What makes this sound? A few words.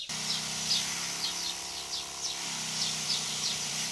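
sprayer pump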